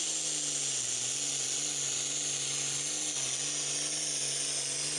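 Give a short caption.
Super Farm class pulling tractor's diesel engine running flat out under load as it drags the weight-transfer sled down the track. It is loud and steady, with a high whistle over the engine note.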